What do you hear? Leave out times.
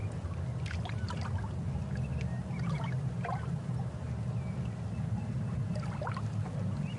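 Underwater water sound with bubbles.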